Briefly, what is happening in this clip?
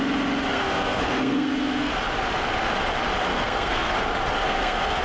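Vauxhall Omega's Y32SE 3.2-litre 24-valve V6, with a K&N air filter and custom exhaust, running steadily at a cruise, picked up close to the intake, with tyre noise on a wet road.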